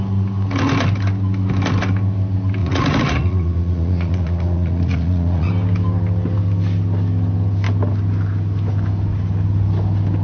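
Industrial sewing machine running: its motor hums steadily while the needle stitches a seam. Two louder clacks come about one and three seconds in.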